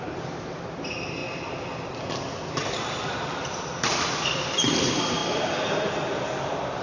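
Badminton rally: a few sharp racket hits on the shuttlecock a little past the middle, with short high squeaks of court shoes on the floor before and after them.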